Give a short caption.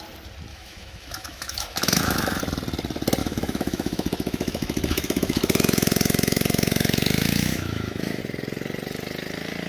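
A small motorcycle engine passing close by.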